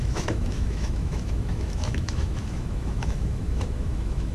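Wire-edged ribbon rustling and crinkling as it is pulled and shaped into a bow by hand, in soft irregular crackles.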